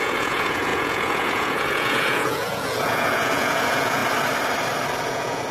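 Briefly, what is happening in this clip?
MAPP gas torch burning with a steady rush of flame as it melts silver powder in a clay crucible.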